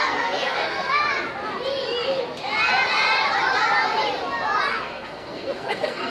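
A crowd of young children talking and calling out all at once, many high voices overlapping, in two louder swells with a slight lull near the end.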